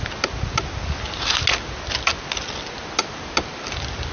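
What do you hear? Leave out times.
Sharp, irregular knocks of a large knife blade chopping into a cashew tree trunk, hacking the bark open to reach the grubs boring inside.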